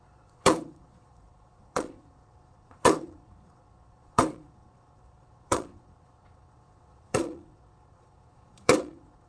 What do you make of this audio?
Sound effects > Objects / House appliances
TOONImpt-Blue Snowball Microphone, CU Hits, Full Plastic Water Bottle Nicholas Judy TDC
Full plastic water bottle hits.